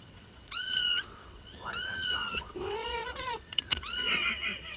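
Kittens meowing: about four short, high-pitched meows, each rising and then falling in pitch.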